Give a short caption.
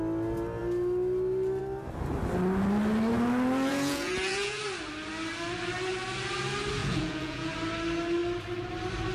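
Porsche 991 GT3 RS's 4.0-litre naturally aspirated flat-six through a Fi valvetronic catback exhaust, accelerating hard with a high-pitched note.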